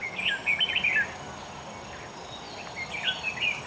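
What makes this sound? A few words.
bulbul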